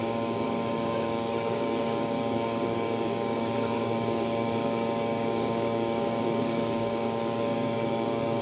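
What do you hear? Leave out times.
A steady electrical hum made of several fixed tones over a faint hiss, unchanging throughout.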